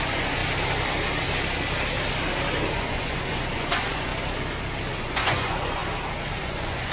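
Loose, high-slump ready-mix concrete rushing steadily down the steel discharge chute of a concrete truck, with the truck's engine rumbling underneath. A few sharp knocks come through about halfway and near the end.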